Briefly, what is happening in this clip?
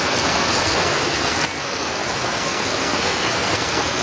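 Heavy rain pouring down: a loud, dense, steady hiss of falling water.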